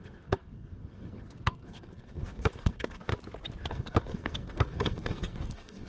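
Basketball dribbled hard on an outdoor hard court, with sneakers stepping and scuffing. The bounces and steps come quickly, several a second, from about two seconds in. A steady low rumble of wind on the microphone lies underneath.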